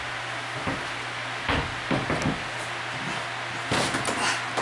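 A climber's shoes and hands knocking and scuffing against a plywood bouldering wall and its bolt-on holds: a handful of thumps and scrapes, the heaviest about one and a half seconds in, over a steady low hum.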